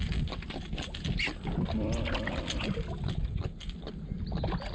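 Water lapping against a skiff's hull with wind buffeting the microphone, and scattered sharp clicks and knocks of handling.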